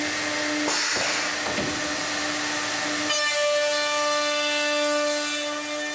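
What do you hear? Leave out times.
High-speed router motors of a CNC stair router running at speed with a steady whine, their dovetail bits routing housings in wooden stair stringers.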